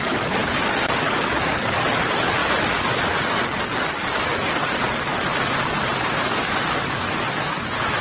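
Polaris RZR side-by-side driving along a dirt road, heard from inside its open cab: a steady rushing mix of engine, tyre and wind noise that eases off a little near the end.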